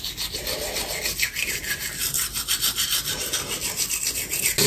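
Manual toothbrush scrubbing teeth, a fast rhythmic brushing hiss. Near the end a sudden, much louder rush of noise cuts in.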